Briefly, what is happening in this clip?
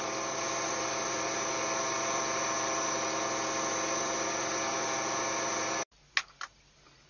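Metal lathe running with a steady gear whine while a boring bar cuts the bearing housing bore out to size.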